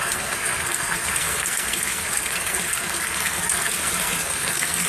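Steady rush of water running from a hose into a shallow concrete tank.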